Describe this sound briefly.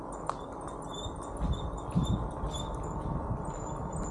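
Steady wind and rolling rumble on a handlebar-mounted camera while riding a bike along a campground road, with scattered faint high chirps and ticks over it.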